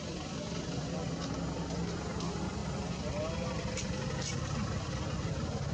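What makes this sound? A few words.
engine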